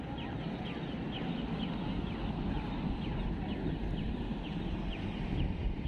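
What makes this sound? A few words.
crossing signal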